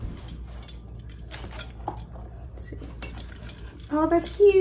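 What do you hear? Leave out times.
Light clinks and knocks of a stainless steel Stanley tumbler being handled on a kitchen counter while a silicone boot is fitted to its base.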